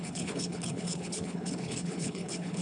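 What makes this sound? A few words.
ratchet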